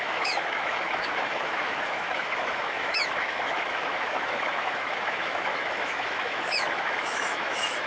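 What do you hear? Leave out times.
Steady rush of running water from a nearby stream.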